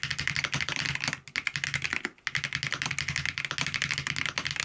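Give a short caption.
Continuous fast typing on a FancyTech Origin 65A mechanical keyboard with lubed Geon Black switches, a POM plate and ABS keycaps: a dense run of keystroke clacks, broken by a few short pauses.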